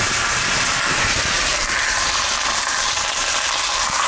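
Thin-sliced chip steaks sizzling steadily in a hot wok.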